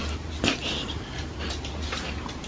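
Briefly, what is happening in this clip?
Two small dogs sniffing and snuffling at an outstretched hand.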